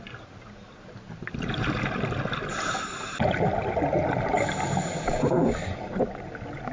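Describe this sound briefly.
Scuba diver breathing underwater through a regulator.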